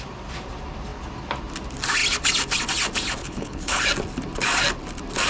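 Sharpened brass tube, about 18 mm across, twisted by hand as it bores through a styrofoam core, making a dry scraping. There are several strokes: a long one about one and a half seconds in, then three shorter ones near the end.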